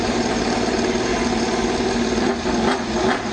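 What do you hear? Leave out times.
Suzuki MotoGP bike's inline-four racing engine being started on a roller starter under the rear wheel: a rising whine as it spins up and catches.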